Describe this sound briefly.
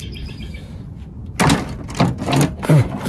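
Chainsaw chain, bar and tools handled on a pickup's tailgate while a thrown chain is being refitted.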